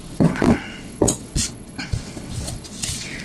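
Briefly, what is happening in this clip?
Handling noises of craft supplies on a work mat: a quick series of sharp knocks and taps as items are picked up and set down, with softer paper rustling after them.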